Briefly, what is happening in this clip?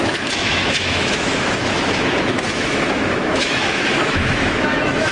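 Ice hockey game ambience in an indoor rink: a steady wash of skates and play on the ice.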